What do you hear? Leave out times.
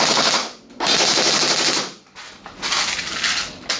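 A.P.S. UAR501B airsoft electric gun (AEG) firing: short bursts and single shots in quick succession.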